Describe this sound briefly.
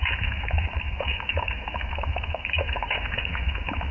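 Beans simmering in a clay pot over an open wood fire, with scattered small pops and crackles over a low rumble.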